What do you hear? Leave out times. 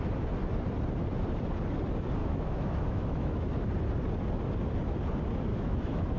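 Steady running noise of an electric passenger train, heard from the driver's cab: an even rumble with no breaks or clicks.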